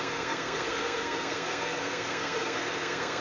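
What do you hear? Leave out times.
Cuisinart SmartPower countertop blender running steadily, its motor whirring as it churns a thick smoothie mix.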